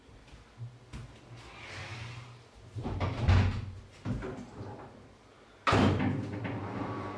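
Kitchen cupboard doors and things inside them being handled: scattered knocks and clatter, then a sudden loud bang about five and a half seconds in, after which a steady hum runs on.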